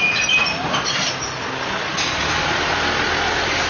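Low, steady rumble of a motor vehicle engine running close by, with a wash of street traffic noise that swells about two seconds in.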